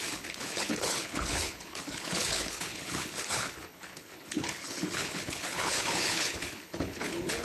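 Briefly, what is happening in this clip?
Christmas wrapping paper being torn and crinkled as a present is unwrapped, in irregular rustling bursts.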